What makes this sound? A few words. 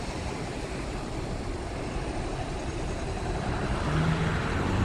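road traffic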